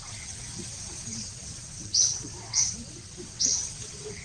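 Bird chirping in forest: three short, high chirps, about two, just under three and three and a half seconds in, over a low steady background hum.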